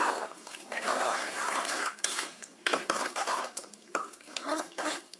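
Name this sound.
ladle stirring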